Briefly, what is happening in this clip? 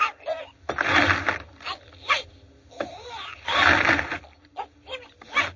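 Short bursts of scuffling and scraping across a wooden floor littered with broken crockery, mixed with sharp clicks and a few brief pitched vocal squeaks or grunts.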